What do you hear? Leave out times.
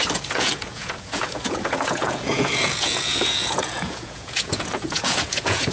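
Irregular knocks, clunks and rattles of gear being handled on a small fishing boat during a tuna fight, with water moving along the hull.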